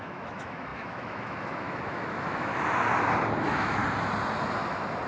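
A vehicle passing on the road: tyre and engine noise that builds to a peak about three seconds in, then eases off a little.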